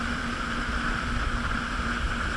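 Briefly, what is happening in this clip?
Jet ski engine running steadily at speed, a constant drone over the hiss of water spray.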